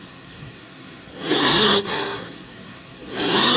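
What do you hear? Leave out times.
Small dog asleep, breathing through its nose right at the microphone.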